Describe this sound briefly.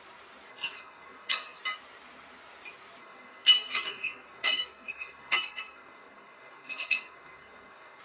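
Eating utensils clinking against dishes during a meal: about two dozen short, ringing clinks, irregular and often in quick pairs.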